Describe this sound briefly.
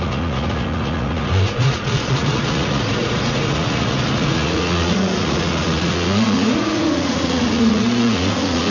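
1990 Yamaha V-Max 540 snowmobile's two-stroke engine idling steadily.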